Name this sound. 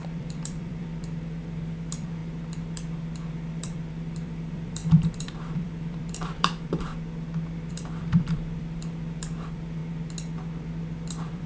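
computer mouse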